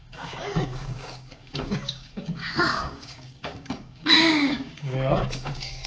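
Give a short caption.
Young children's voices making short exclamations and mouth sounds while eating, over a low steady hum.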